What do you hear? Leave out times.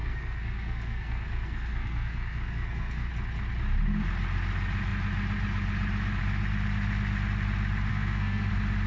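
Heavy vehicle's engine running steadily at idle.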